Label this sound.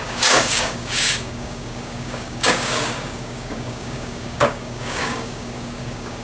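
putty knife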